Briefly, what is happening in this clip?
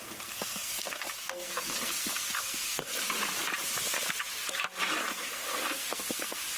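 Pre-boiled mutton nalli (marrow bone) pieces being stirred and fried in sizzling masala in a large metal pot, with a metal spatula scraping and knocking against the pot.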